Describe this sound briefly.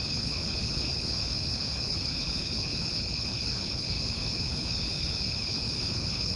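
Chorus of night insects, steady high-pitched trilling.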